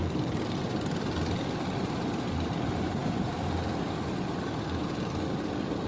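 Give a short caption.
Motorised wooden fishing boats' engines running steadily as the boats pass, a continuous mechanical drone with a low, uneven pulsing.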